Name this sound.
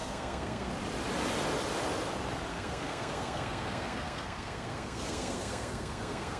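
waves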